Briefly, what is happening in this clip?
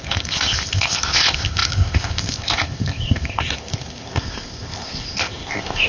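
A hand squelching and sloshing through wet mud and shallow muddy water.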